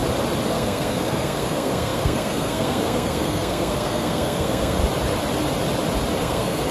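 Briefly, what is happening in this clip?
Waterfall and stream water rushing steadily over rock ledges and into a pool, a constant even wash of sound with no breaks.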